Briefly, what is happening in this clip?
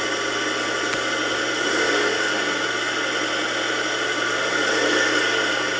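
Recorded traffic noise played for sound conditioning.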